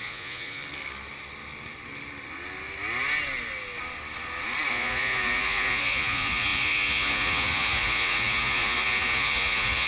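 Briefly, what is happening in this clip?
Dirt bike engine running on the move, its pitch rising and falling with the throttle, under steady wind noise on the microphone.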